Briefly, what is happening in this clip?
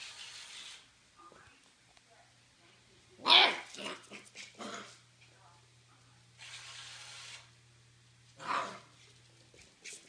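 Norwich terrier puppy barking and growling at a toy, in clusters of several quick, short yaps.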